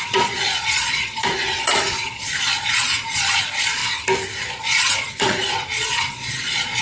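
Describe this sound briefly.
Steel ladle stirring hot milk in a stainless steel pot, scraping and now and then clicking against the metal, as lemon juice curdles the milk into chhena.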